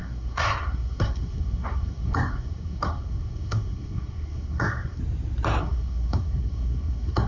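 Small facial suction cup being flash-cupped on the skin of the upper eyelid: it is squeezed on and popped off again and again, giving about a dozen short sharp pops, roughly one or two a second.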